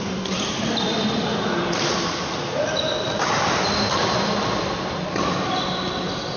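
Badminton rackets striking a shuttlecock in a rally, several sharp hits about a second or so apart, echoing in a large hall, with short squeaks of shoes on the court floor between them.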